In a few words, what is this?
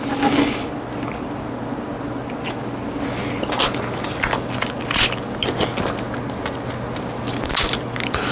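person eating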